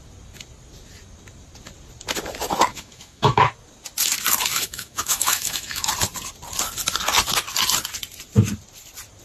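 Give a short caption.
Hands squeezing, pressing and pulling apart glossy and clear glitter slime: sticky crackling and popping in two long spells, with scattered single clicks between them.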